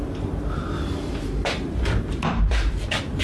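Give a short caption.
An interior door being handled.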